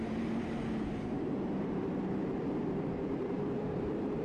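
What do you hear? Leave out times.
Wind rushing over a body-mounted action camera's microphone while riding an electric bike.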